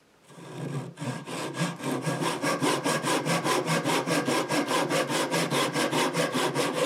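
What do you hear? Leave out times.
Fine-toothed backsaw cutting lengthwise down a wooden leg blank in fast, even strokes. It runs in three spells with short pauses between them.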